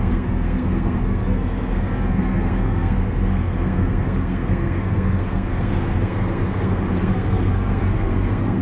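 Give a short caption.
JCB Fastrac 8310 tractor's six-cylinder diesel engine running steadily under way on the road, heard from inside the cab along with tyre and road noise.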